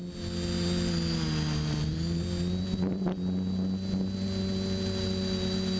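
TBS Discovery quadcopter's four DJI brushless motors and Graupner 10-inch E-props running in flight, heard from on board the frame: a steady droning hum with a thin high whine above it. The pitch sags slightly about two seconds in and recovers as the throttle changes.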